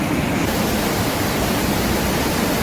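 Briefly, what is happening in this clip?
Loud, steady rushing of a waterfall.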